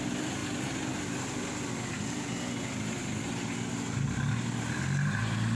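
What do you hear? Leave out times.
Vehicle engines revving hard again and again, the pitch rising and falling with each push, as a four-wheel-drive pickup tows a loaded lorry through deep mud.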